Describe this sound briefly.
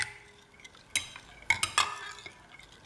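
Metal spoon stirring a runny egg-and-milk mixture in a bowl, clinking and scraping against the bowl in quick, irregular strokes, some strikes ringing briefly.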